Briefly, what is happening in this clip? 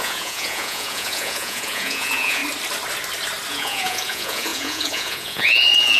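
Water running and trickling in a steady hiss, with a few short, high gliding chirps over it.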